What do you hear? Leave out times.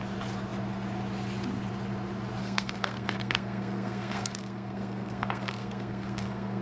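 Handmade paper journal being handled.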